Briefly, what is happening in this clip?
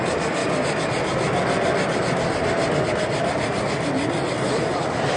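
A hand sanding block rubbed quickly back and forth over hardened wood filler in a timber beam, levelling the repair flush.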